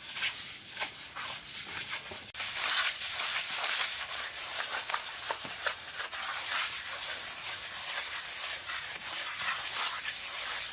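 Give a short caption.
Fresh cement render on a brick wall being rubbed and scraped smooth, a scratchy gritty rubbing.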